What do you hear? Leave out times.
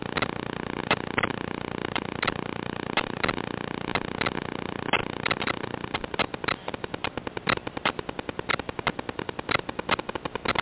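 Electrical noise in the camera's own recording.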